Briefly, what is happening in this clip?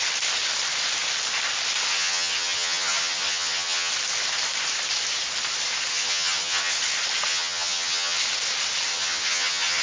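Heavy rain falling steadily and pattering on the ground and nearby surfaces.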